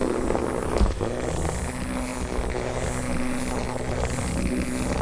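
Small battery-powered wiggling cat toy, its vibration motor buzzing steadily on a carpet, starting about a second in after a couple of knocks from a cat's paw striking it.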